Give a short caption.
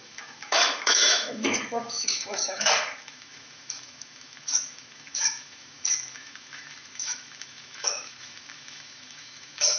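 A utensil stirring and scraping through rice in a non-stick frying pan on the stove.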